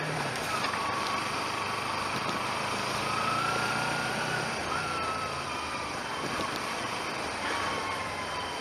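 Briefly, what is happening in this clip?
Vehicle running at low speed, its engine a low steady drone, with a thin whining tone that rises and falls irregularly throughout.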